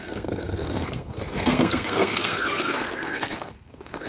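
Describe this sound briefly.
Radio-controlled scale crawler driving over rocks: its electric motor whines, the pitch wavering and rising with the throttle, over crunching and scrabbling noise from the tyres.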